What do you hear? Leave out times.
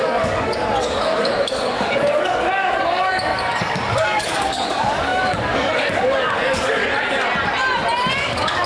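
Basketball game in a gymnasium: a ball dribbling on a hardwood court, many sharp knocks over constant crowd chatter and shouting, echoing in the large hall.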